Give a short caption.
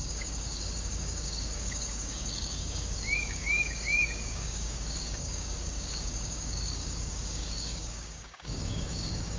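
Insects chirping steadily in a high, evenly repeating pulse over a constant high hiss.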